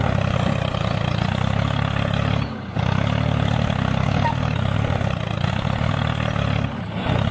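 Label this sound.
model tractor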